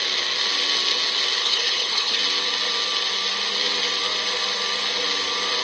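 Small single-serve blender motor running steadily at full speed, grinding soaked mung beans and water into a fine slurry; it cuts off suddenly near the end.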